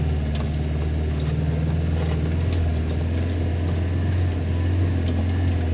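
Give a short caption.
Vehicle engine running at a steady low drone, heard from inside the cabin while driving slowly over a bumpy grass track, with frequent small rattles and clicks from the body and interior.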